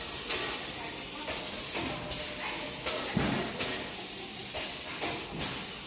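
Servo flow-wrap packing machine and its conveyor line running: a steady hiss with irregular clacks about every half second to a second.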